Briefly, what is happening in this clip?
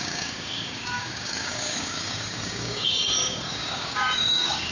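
Mixed city road traffic: a steady rumble of motorbike, auto-rickshaw and car engines.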